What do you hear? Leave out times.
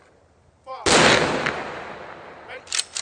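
Gunfire.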